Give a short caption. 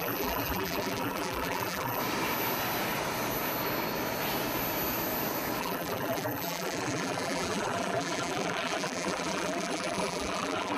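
Model gas turbine of an RC Lockheed T-33 jet in flight.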